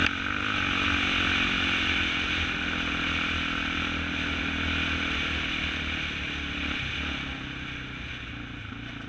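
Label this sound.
ATV engine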